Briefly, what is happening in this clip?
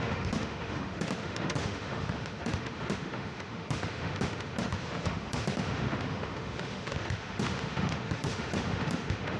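Aerial fireworks display (a Valencian castillo).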